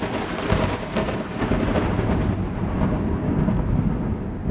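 Thunder from a nearby lightning strike: it opens with a sharp crack, crackles for about a second and a half, then rolls on as a long, deep rumble.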